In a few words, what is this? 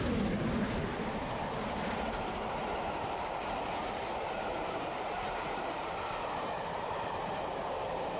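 steam train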